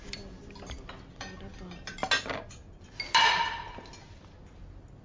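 Cutlery and crockery clinking at a dinner table: spoons and forks tapping and scraping on plates and bowls. About three seconds in comes one louder ringing clink of a dish that fades over about a second.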